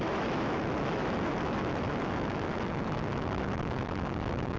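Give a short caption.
Loud, steady noise of a Top Fuel dragster heard from its cockpit camera: the engine and rushing air.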